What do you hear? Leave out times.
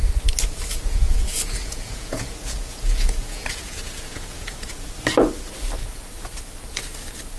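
Trading cards being handled and set down on a table.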